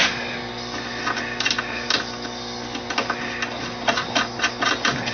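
Irregular clicks and knocks as a snowmobile engine and its mounting hardware are handled and shifted into place in the chassis while a bolt is lined up with its hole, over a steady faint hum.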